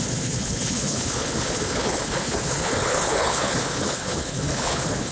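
A garden hose with no nozzle spraying a steady jet of water onto a car's painted body and windows.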